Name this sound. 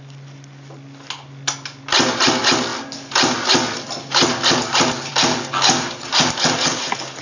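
airsoft gun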